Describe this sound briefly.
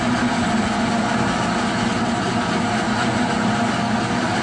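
Ford 8670 tractor and a forage harvester running together while chopping maize into the trailer.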